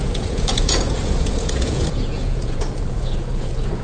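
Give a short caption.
Long doner knife shaving crisp meat off a vertical doner spit: a series of short crackling scrapes.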